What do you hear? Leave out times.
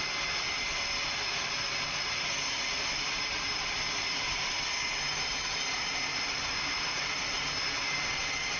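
Jet aircraft engines running with a steady high-pitched whine on a carrier flight deck while the jet's nose gear is taxied onto the catapult for launch.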